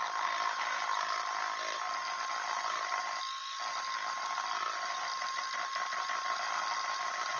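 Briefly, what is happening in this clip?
Cheap electric hand mixer whisking egg whites toward stiff peaks: a steady small-motor whine with a whirring hiss.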